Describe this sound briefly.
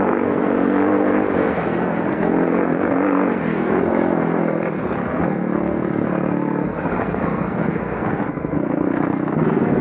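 Enduro dirt bike engine running under the rider at a helmet camera, its pitch rising and falling with the throttle while riding a dirt track.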